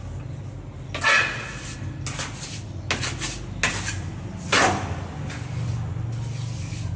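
Several short, sharp scraping strokes on a hard surface, the loudest about a second in and again about four and a half seconds in, over a low steady hum.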